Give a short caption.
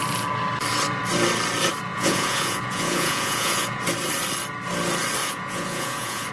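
Turning tool cutting into a large wooden blank spinning on a wood lathe: a continuous rough scraping of shavings being torn from the wood, with a faint steady hum underneath.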